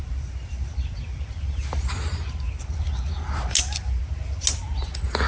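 Two sharp clicks about a second apart as a Definition Knives Boyd folding knife's blade is flipped open and snaps into its lock, with faint handling rustles around them.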